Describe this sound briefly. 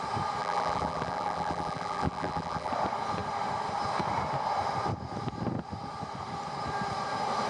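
Freight train passing at speed.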